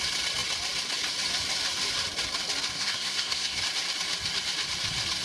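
Hydraulic core drill with a large diamond core bit running and cutting into a concrete wall: a steady, hissing grind that does not let up.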